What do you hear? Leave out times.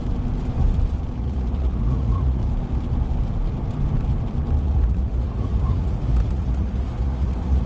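Steady low rumble of road and engine noise inside a moving car's cabin, at a constant cruising speed.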